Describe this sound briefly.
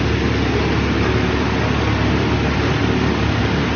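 Bridge-type CNC milling machine running steadily, a low even hum, as it slowly traverses a dial indicator along a machined surface.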